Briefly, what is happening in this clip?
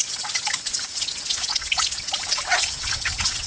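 Water trickling and dripping steadily, with many small drops ticking.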